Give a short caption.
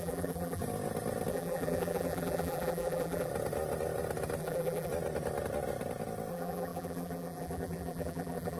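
Kawasaki 550cc two-stroke boat engine running under way at speed, heard close up from on board.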